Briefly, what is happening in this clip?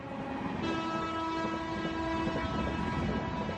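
Horn of a WAP-7 electric locomotive sounding as it passes at speed.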